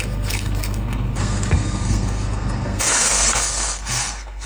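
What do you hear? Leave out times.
Golden crust of freshly baked focaccia crackling as it is torn apart by hand.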